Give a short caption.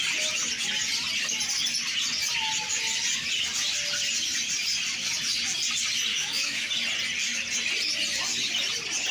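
Many caged birds chirping at once.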